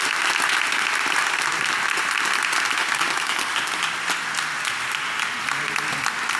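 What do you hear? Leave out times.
Audience applauding: many hands clapping in a dense, steady patter that starts all at once as the last piano chord dies away.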